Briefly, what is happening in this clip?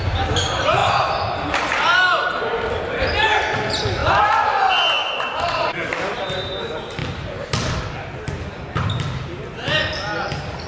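Indoor volleyball play echoing in a gymnasium: players' shouts and calls, sharp hits of the ball being served, passed and spiked, and sneakers squeaking on the hardwood floor.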